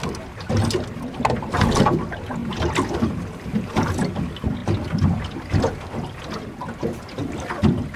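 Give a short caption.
Small waves slapping and lapping irregularly against the hull of a small aluminium boat.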